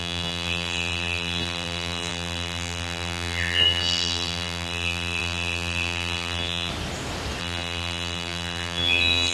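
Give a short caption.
Songbirds singing in woodland.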